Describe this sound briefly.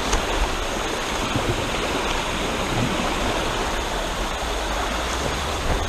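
River water flowing steadily, an even rushing hiss.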